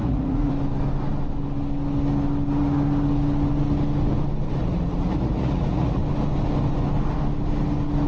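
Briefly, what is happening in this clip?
Nissan GT-R R35's twin-turbo V6 droning steadily at highway cruising speed, heard inside the cabin over a dense rumble of road noise.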